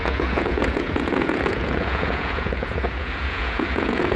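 Aerial fireworks bursting: many quick pops and bangs in rapid runs, one through the first couple of seconds and another, denser, about four seconds in.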